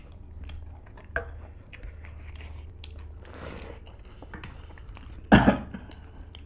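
Two people eating with their hands close to the microphone: wet chewing and biting with many short crisp clicks, as of papad and spicy vegetable dishes being eaten. About five and a half seconds in comes a single loud cough, the loudest sound.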